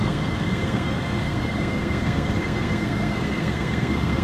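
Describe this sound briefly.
Fire apparatus diesel engines running steadily at the fireground: a continuous low rumble with a constant high-pitched whine over it.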